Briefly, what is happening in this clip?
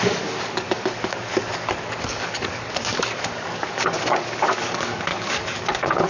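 Glossy paper brochure pages being handled and turned.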